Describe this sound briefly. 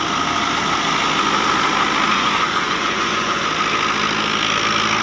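Dabang 85 tractor's diesel engine running steadily under load, driving a wheat thresher through its PTO shaft, with the thresher's drum and belts whirring along with a steady whine.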